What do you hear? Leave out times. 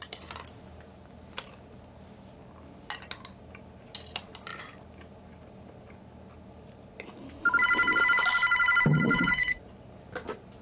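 Metal spoon clinking against a ceramic cereal bowl in short, scattered taps.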